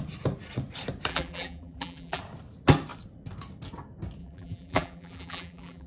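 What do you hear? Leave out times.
Knife scraping and clicking along the inside rim of a metal springform cake pan, a quick, irregular run of clicks and scrapes as the cake is cut free.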